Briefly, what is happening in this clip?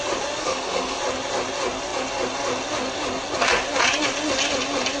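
Hamilton Beach single-serve blender's motor running in pulses as it chops frozen fruit.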